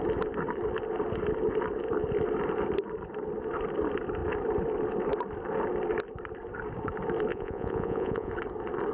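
Muffled underwater noise from a camera held below the surface: a steady rush of moving water against the housing, with a few sharp clicks scattered through it.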